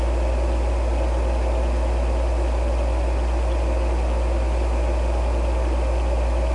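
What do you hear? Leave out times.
Steady low hum with a faint hiss, unchanging throughout, like a running fan or other machine in the room.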